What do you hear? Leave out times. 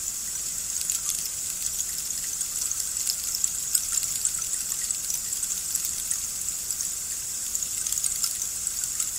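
Rainstick: a faint, steady trickling hiss of its beads falling through the tube, with many tiny scattered clicks.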